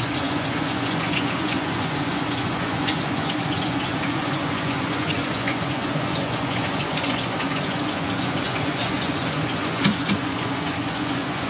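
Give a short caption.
Hot oil sizzling steadily around pieces of hairtail fish frying in a pan, with scattered small pops and crackles.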